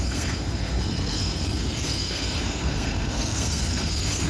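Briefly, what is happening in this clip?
Freight train of autorack cars rolling past: a steady rumble of steel wheels on the rails, with high wheel squeal coming and going as the wheel flanges grind against the rail on the curve.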